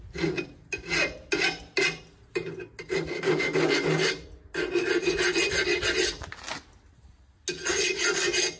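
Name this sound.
file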